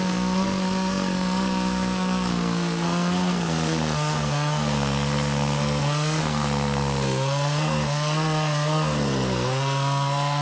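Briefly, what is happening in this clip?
Echo CS-370 two-stroke chainsaw revved up and down several times.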